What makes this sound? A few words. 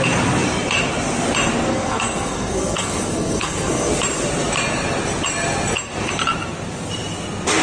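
metal clinking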